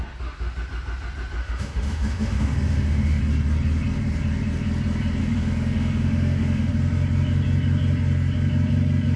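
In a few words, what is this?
car engine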